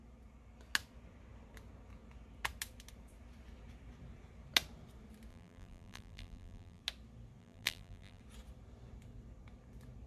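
A handful of sharp, irregular clicks and ticks as a thin metal iSesamo pry tool is worked between a Google Pixel's outer frame and its middle frame to pry the middle frame loose; the loudest click comes about four and a half seconds in.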